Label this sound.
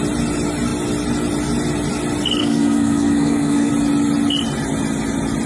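spindle motor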